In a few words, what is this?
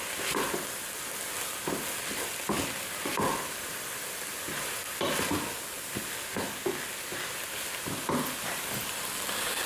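frying onions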